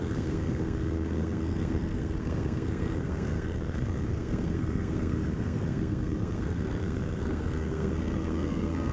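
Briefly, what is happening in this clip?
Yamaha R3's parallel-twin engine running steadily at high speed in sixth gear, around 150 to 160 km/h, under heavy wind rush.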